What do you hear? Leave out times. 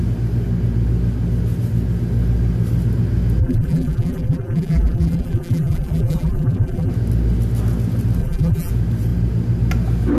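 A steady low hum.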